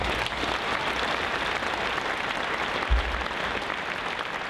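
Audience applauding: dense, steady clapping from a hall full of people, louder than the speech around it.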